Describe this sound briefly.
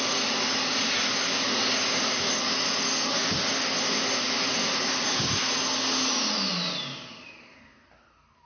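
A faucet runs water into the sink in two spells.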